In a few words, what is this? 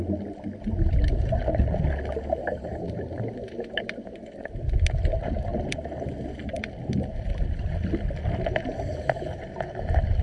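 diver bubbles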